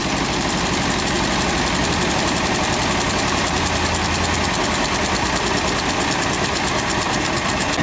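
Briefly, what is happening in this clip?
Small Hudson Hunslet narrow-gauge diesel locomotive's engine running with a rapid, steady knocking beat.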